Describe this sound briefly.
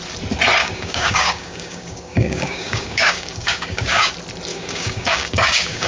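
A metal spoon stirring and scraping a thick, moist chicken salad in a plastic mixing bowl, with irregular clinks and scrapes.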